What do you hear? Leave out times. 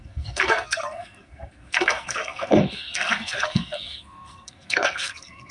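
Water splashing and sloshing in irregular bursts.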